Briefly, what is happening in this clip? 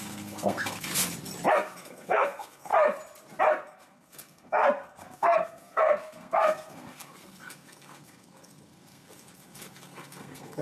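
A dog barking.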